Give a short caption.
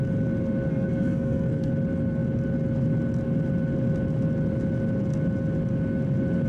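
Steady cabin roar of a Boeing 737-800 climbing out, its CFM56-7B turbofan engines droning with a steady whine over the low rumble of air.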